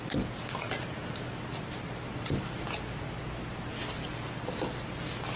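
Playing cards being handled: turned up from a hand-held deck and laid down on a wooden table, giving a handful of faint taps and snaps, the loudest just under half a second in and again about two and a half seconds in.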